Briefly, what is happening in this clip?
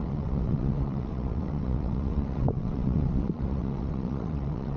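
A car driving slowly, heard from a camera mounted on its roof: a steady low rumble of engine and road noise, with a couple of small knocks.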